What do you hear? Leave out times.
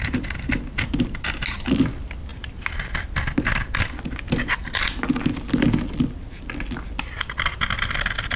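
A knife blade shaving and scraping a bar of old, dried-out vintage soap in repeated strokes, the dry soap crunching as flakes break away, with many sharp little crackling clicks.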